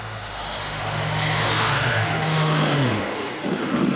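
Low-flying plane's engines droning steadily, with a high whine falling in pitch as it passes about two to three seconds in. It then crashes into the ground with a loud jumbled impact near the end.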